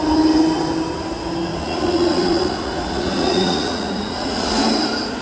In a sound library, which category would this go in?
Sound effects > Vehicles